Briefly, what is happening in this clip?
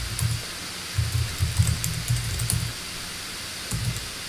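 Typing on a computer keyboard: an irregular run of keystrokes, mostly dull low thuds with faint sharp clicks on top.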